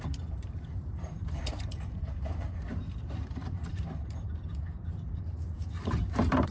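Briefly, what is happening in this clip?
Light clicks and scrapes of hands working under a car, unplugging two electrical connectors from an in-line fuel pump, over a steady low hum.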